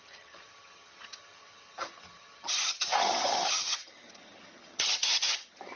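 Three loud bursts of hissing: one lasting over a second, a short one a second later, and a third starting near the end that carries a steady tone in the hiss.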